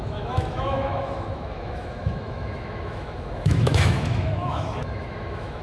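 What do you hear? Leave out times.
Soccer ball being kicked on artificial turf in a large echoing indoor hall: a handful of sharp thuds spread out.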